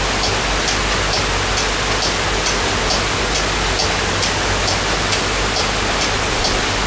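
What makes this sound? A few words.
clock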